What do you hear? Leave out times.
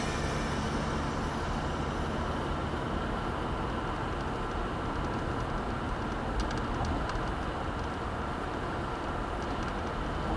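Steady road and tyre rumble of a car driving at speed, picked up inside the cabin by a dashcam.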